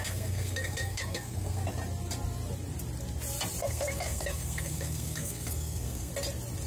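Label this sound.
frying food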